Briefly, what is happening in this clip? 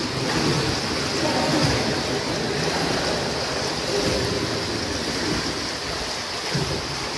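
Continuous splashing and churning water from a swimmer's arm strokes and kicks in an indoor pool, over a steady hiss of pool-hall noise.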